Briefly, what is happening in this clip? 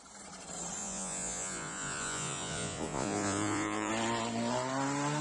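Rally cars driven flat out in several short cuts, engines rising in pitch as they accelerate hard, with a stretch of engine and tyre noise through a roundabout.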